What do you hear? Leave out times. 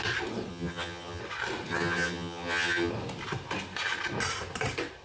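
Metal spoon stirring sugar into hot milk in a stainless steel pot, clinking and scraping against the pot's sides and bottom.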